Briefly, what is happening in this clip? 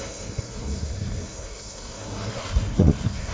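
Align T-Rex 450 electric RC helicopter in flight, its motor and rotor giving a steady whine that wavers slightly in pitch.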